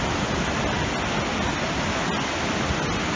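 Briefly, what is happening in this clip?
Steady rush of ocean surf breaking and washing up a sandy beach.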